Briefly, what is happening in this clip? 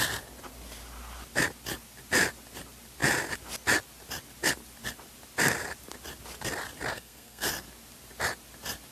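Fountain pen nib scratching across paper while Hangul is handwritten: a string of short, irregular scratches, one for each pen stroke.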